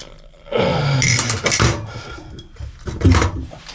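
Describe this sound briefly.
Metal parts of a shower valve trim and hand tools clinking and clattering in several short knocks and rattles.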